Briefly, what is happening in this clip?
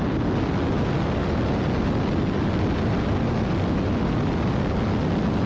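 Steady engine and rushing noise of an aircraft in flight, heard from on board, with a steady high whine in the first part.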